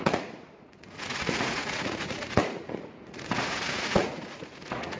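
Fireworks bursting in the sky: three sharp bangs, near the start, in the middle and about four seconds in, with long stretches of dense crackling between them.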